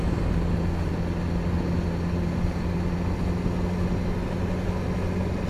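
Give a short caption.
BMW S1000XR motorcycle's inline-four engine running at a steady, low road speed, a constant hum with no revving, under road and wind noise.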